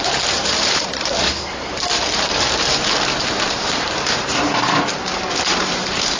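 Clear plastic bag crinkling and rustling as gloved hands handle a fur garment packed inside it, in irregular bursts with a few sharp crackles, the loudest about two-thirds of the way through.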